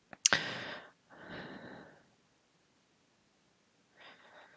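A man's short sigh about half a second in, then a softer breath, with near silence for the rest.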